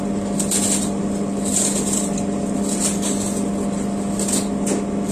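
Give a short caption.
Small kitchen knife peeling the skin off a fruit in short, irregular scraping strokes, with a steady low hum underneath.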